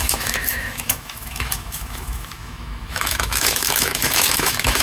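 Matte die-cut paper rose stickers being handled and set down on a table: light paper rustling with scattered soft taps, busiest about three to four and a half seconds in.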